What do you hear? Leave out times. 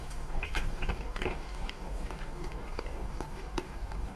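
Close-miked chewing of soft chocolate lava cake, with scattered small mouth clicks and smacks.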